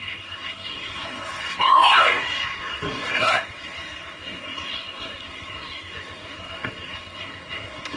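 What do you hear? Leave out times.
Baby macaques giving high-pitched calls that glide up and down.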